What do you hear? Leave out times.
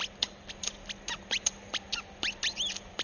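Small birds chirping: many short, high calls that arch up and down in pitch, coming quickly and irregularly, over a faint steady hum.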